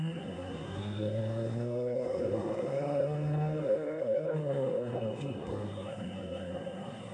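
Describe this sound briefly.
A bus's diesel engine running under way, heard from inside the passenger cabin, loud and steady.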